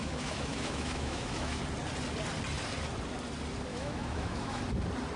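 Sightseeing river boat under way: a steady low engine drone under the wash of water and wind noise on the microphone, with a low thump about five seconds in.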